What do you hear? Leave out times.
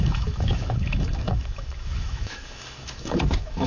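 Knocks and bumps on a kayak, with a low rumble of handling noise. There are scattered sharp knocks.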